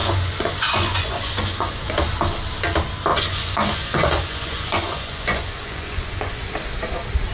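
Wooden spatula stirring and scraping chopped onion and tomato around a metal kadai, tapping the pan again and again, over a steady sizzle of frying oil. The taps thin out in the last couple of seconds.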